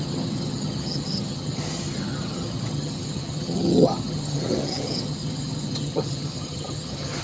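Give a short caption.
Steady chorus of crickets and other insects with a high, even buzz.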